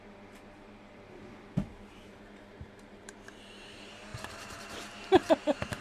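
Mini desk vacuum whirring, switched on about three and a half seconds in with a steady high whine; its suction is too weak to lift the scratch-off shavings. A run of short, loud knocks comes near the end.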